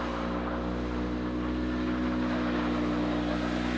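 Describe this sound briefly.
Polaris RZR 900 side-by-side's parallel-twin engine running hard under throttle as the buggy slides in circles on snow. The pitch stays high and wavers slightly.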